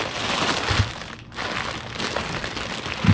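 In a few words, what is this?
plastic packaging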